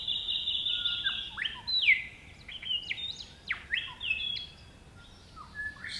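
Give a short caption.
Wild Australian bush birds calling, several species one after another.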